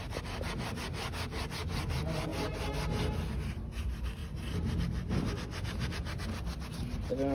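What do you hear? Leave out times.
Fast, steady back-and-forth rubbing strokes of a hand tool or pad on a hard surface, as in sanding or scraping.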